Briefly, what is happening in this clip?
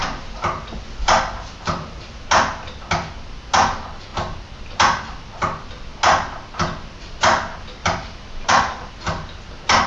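Escapement of a purely mechanical LEGO Technic clock ticking steadily, an even run of sharp plastic clicks.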